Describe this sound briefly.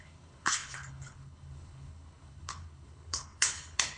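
Kitchen knife blade tapping raw eggshells to crack them.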